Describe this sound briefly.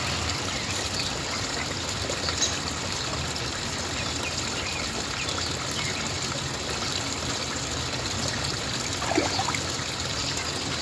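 Steady trickle of running water at a garden pond, with a few faint splashes as Rouen ducks dabble at the surface hunting goldfish.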